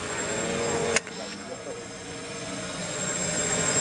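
Remote-controlled multirotor's propellers humming steadily, growing gradually louder. A single sharp click comes about a second in.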